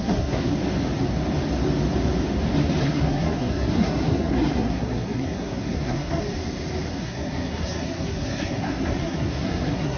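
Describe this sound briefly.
Shibayama Railway 3500-series electric train running through a tunnel, heard from inside the car: a steady rumble of wheels on rail and running gear.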